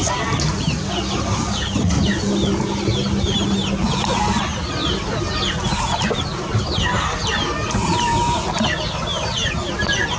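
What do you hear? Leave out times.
Chickens clucking on and off in a farmyard, with a few louder calls.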